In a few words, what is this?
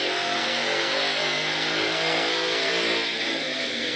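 car engine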